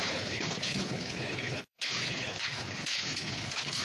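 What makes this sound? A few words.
ladle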